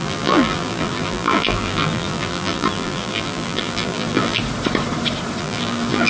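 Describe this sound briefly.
Tennis balls being struck by racquets and bouncing on a hard court during a doubles rally: a string of short sharp pops.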